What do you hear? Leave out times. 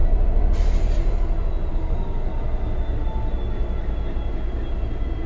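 Freightliner Class 66 diesel locomotive 66522 moving slowly past, its two-stroke V12 EMD engine running with a steady deep rumble that slowly fades as it draws away.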